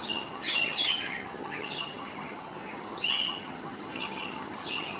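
Steady high-pitched insect drone, with short bird chirps scattered through it, about two a second; a slightly louder pair of chirps comes about three seconds in.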